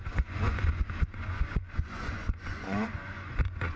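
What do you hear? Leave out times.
Two-stroke Yamaha YZ 144 motocross engine under hard throttle, its pitch climbing in repeated sweeps and dropping back at each gear change.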